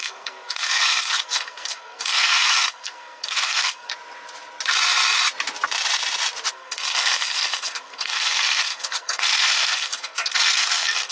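MIG welding arc crackling as 1/8-inch steel round-rod hooks are welded to a steel frame: a run of short welds, each about a second long, with brief pauses between them.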